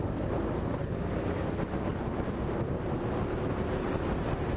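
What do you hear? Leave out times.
Go-kart engine running hard, its pitch rising and falling again and again as the kart speeds up and slows.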